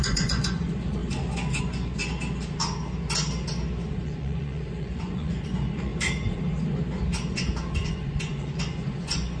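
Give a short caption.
A cockatiel stamping its feet on a wooden perch.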